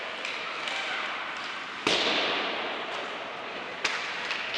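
Ice hockey game play over steady rink noise: a loud crack about two seconds in, trailing off in a fading hiss, and another sharp knock about four seconds in.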